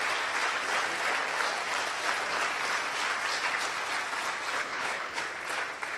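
Audience applauding, a steady dense clapping that dies down near the end.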